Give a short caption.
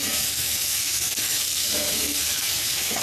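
Diced potatoes, onion and tomato sizzling in hot oil in a non-stick frying pan, cooking until the tomatoes soften.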